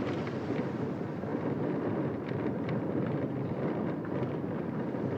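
Steady rushing wind noise on the microphone, an even low roar without a tune, with a few faint high ticks about halfway through.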